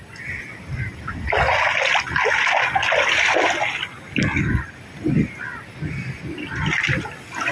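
Sea water splashing and washing against shore rocks, loudest from about one and a half to three and a half seconds in, with crows cawing now and then.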